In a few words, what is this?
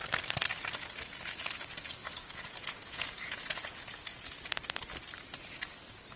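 bicycle tyres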